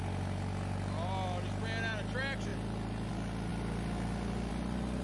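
New Holland tractor's four-cylinder diesel engine running at a steady, loud note under heavy load, pulling a subsoiler 27 inches deep at about 5 mph: the load makes the engine grunt.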